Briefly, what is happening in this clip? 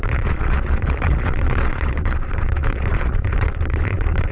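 A vehicle running fast along a rocky gravel track, with wind buffeting the microphone. Under it are a steady low rumble and a constant clatter of small knocks from the loose stones.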